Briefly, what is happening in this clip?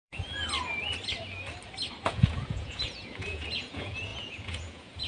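Small birds chirping and calling, many short whistled notes gliding up and down.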